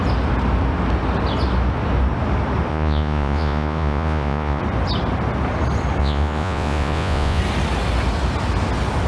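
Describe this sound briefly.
Steady road traffic noise: a continuous hum of cars and other vehicles passing on the roads near the bridge, with no single event standing out.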